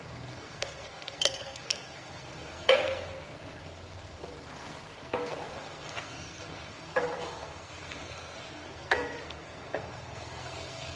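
A wooden spoon stirring a thick potato-and-aubergine curry in a wok-style pan, scraping and knocking against the pan about eight times at uneven intervals, over a faint steady sizzle of the simmering curry.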